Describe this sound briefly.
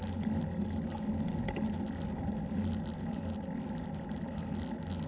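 Steady low rumble of wind buffeting an action camera's microphone on a moving bicycle, mixed with tyre noise on asphalt.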